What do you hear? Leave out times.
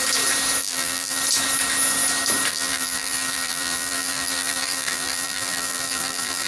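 Steady hum under scattered light ticks and scrapes as hands work a spray-painted canvas.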